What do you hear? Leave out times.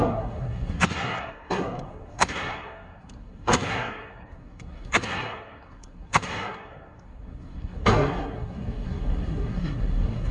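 Gunfire at an indoor range, each shot echoing off the walls.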